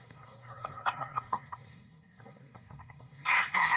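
Chickens clucking, with a rooster's crow ending at the start and another rooster starting a loud crow near the end.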